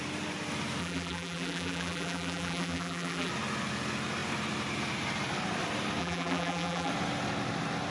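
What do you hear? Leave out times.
Sonalika DI-50 RX diesel tractor engine running steadily under load as it drags a mud-caked implement through flooded field mud, its pitch dipping slightly now and then.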